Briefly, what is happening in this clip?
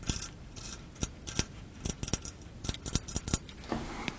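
Scattered light clicks and small metallic clinks as an aluminium channel arm is handled and fastened onto a 3D-printed adapter on a robot actuator's output shaft, with a couple of brief scrapes of parts sliding against each other.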